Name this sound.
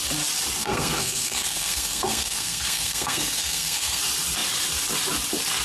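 frying pan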